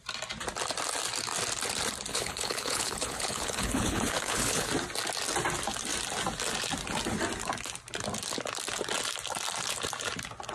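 Black foil blind bag of a Funko mystery mini crinkling and crackling steadily as it is handled and worked open by hand.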